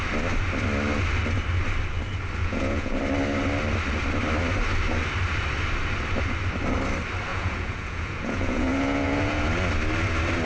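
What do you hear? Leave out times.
KTM 200 XC-W's single-cylinder two-stroke engine under way on a dirt trail. Its pitch rises and falls over and over as the throttle is worked and it changes gear.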